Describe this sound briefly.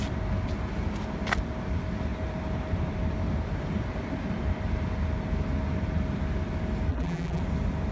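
Transit bus engine running with a steady low rumble and a constant hum as the bus creeps into the bay and stops.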